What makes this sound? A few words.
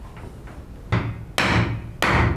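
hammer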